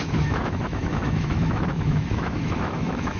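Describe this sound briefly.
A passenger train running along the track, a steady low rumble heard from an open window or door, with wind buffeting the microphone.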